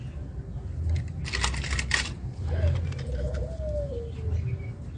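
Two short rustling clicks about one and a half and two seconds in, from a hand handling small plastic toy cars, over a steady low rumble. They are followed by a faint, low bird call lasting about two seconds, rising a little and then falling.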